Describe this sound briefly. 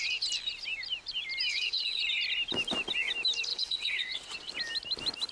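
Several birds singing fast trilling phrases and chirps, with scattered sharp clicks.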